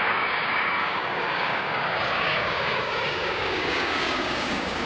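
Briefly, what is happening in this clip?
Boeing 787 airliner on final approach passing low overhead, its jet engines growing louder as it nears. As it goes over, the engine whine falls steadily in pitch.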